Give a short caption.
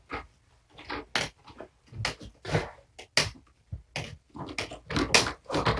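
A busy, irregular run of short clicks, taps and rustles from handling and movement, with a few brief pauses.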